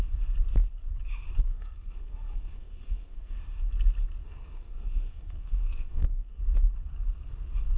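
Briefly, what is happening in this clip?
Wind buffeting the action camera's microphone as a mountain bike is ridden fast over dirt jumps, with tyre noise on the dirt and a few sharp knocks and rattles from the bike as it lands and hits bumps.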